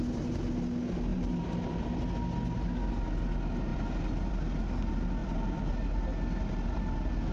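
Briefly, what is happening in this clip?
Narrow-gauge toy train running, with a steady rumble of wheels and coaches.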